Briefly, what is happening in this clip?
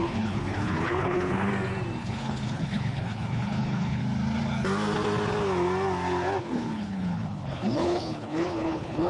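Off-road prerunner race trucks running hard on a dirt track, their engines revving up and down in repeated rising and falling surges as they take turns and jumps.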